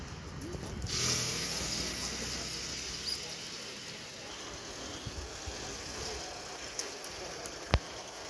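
Roadside outdoor ambience: a steady hiss over a low traffic rumble that fades after the first few seconds, with a few faint ticks and one sharp click near the end.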